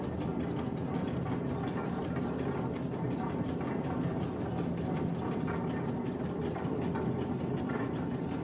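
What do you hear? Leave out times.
Machinery of a water-turbine-era stone-grinding gristmill running at work, here driven by a hydraulic motor: a steady rumble with a dense, fast clatter and rattle that keeps an even level.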